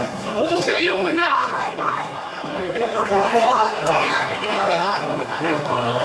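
Crowd chatter: many people talking at once, their voices overlapping so that no single speaker stands out.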